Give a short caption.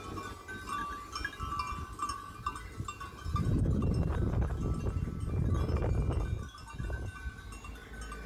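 Goat bells on a passing herd of goats tinkling and clanking: many small bells ringing irregularly and overlapping.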